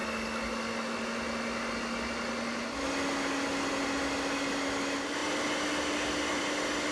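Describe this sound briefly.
Electric hand mixer whipping egg whites to stiff peaks.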